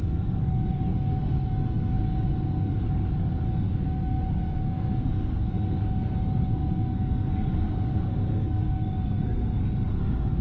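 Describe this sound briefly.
Boeing 777-300ER's GE90-115B turbofan engines at idle thrust while the airliner taxis, heard from inside the cabin: a steady rumble with a constant whine that does not change.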